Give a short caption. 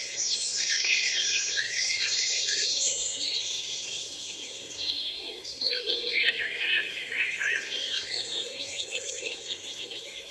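A dense chorus of many small songbirds, with overlapping chirps and trills, and fainter lower calls beneath them.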